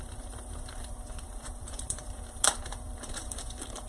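Steady low electrical hum from the running equipment, with faint scattered clicks of handling and one sharper click about two-thirds of the way through, as the paper tape is fetched.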